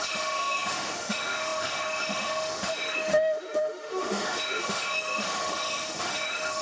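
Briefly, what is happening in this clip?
Baldwin steam locomotive hissing steam, with a steady whistling tone over the hiss for most of the time.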